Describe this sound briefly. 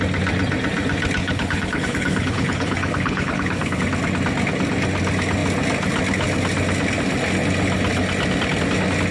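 Kubota DC70 rice combine harvester running under load as it cuts and threshes rice.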